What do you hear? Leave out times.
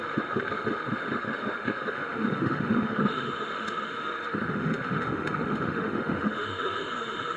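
Muffled underwater sound recorded through a submerged camera.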